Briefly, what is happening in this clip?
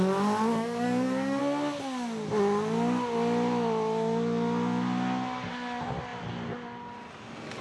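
Opel Kadett C rally car's four-cylinder engine at high revs.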